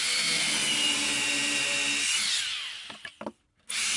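DeWalt corded drill boring a half-inch hole into the edge of a wooden shelf. It runs steadily for about two seconds and winds down, a few clicks follow, and near the end it starts up again and keeps drilling.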